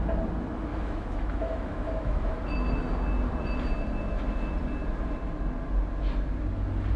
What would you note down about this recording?
verkehr von der haupstrasse, betreten des spielsalons, gang durch den laden, mittags, project: :resonanzen - neanderland - soundmap nrw: social ambiences/ listen to the people - in & outdoor nearfield recordings, listen to the people